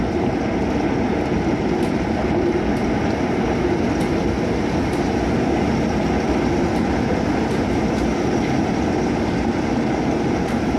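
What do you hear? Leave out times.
Thunderstorm rain falling steadily and heavily in a dense, even rush, with a few faint sharp ticks of drops.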